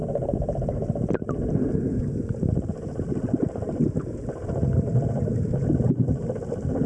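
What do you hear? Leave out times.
Underwater noise picked up by a camera below the surface: a steady low rumble of moving water with scattered crackles and a few sharper clicks.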